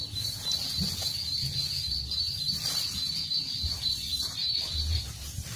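An insect trilling steadily at a high pitch, stopping about four and a half seconds in, with scattered low thumps underneath.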